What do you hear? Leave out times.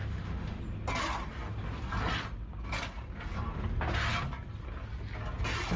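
Metal shovels scooping and turning a heap of copra, coconut meat in its hard half-shells, with repeated, irregular scrapes and clatters of the pieces tumbling against each other and the blades.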